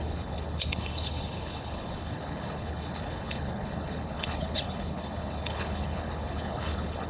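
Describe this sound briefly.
Steady high-pitched drone of insects, with a low steady rumble underneath.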